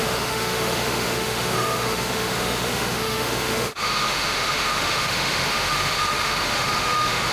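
Steady machinery hum with a held whine, from heavy equipment running in a large hall. About three and a half seconds in it cuts abruptly to a different steady hum with a higher whine.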